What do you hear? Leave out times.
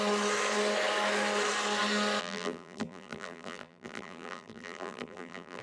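Electric stick blender mixing oils and lye water in a plastic bucket to saponify a soap batch, run in pulses.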